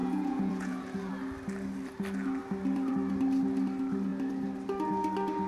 Park Güell, Barcelona
a hand drum in Park Güell